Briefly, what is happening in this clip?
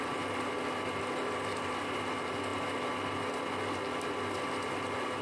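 Steady electric hum and fan noise from an induction cooker.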